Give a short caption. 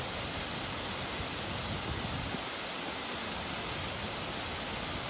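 Kolufossar waterfalls in Kolugljúfur canyon: a loud, steady rush of water pouring over basalt ledges into the gorge, an unbroken roar with no other sound over it.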